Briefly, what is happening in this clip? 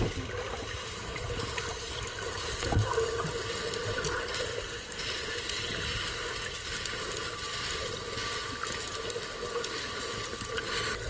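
Sea ambience heard through an underwater camera.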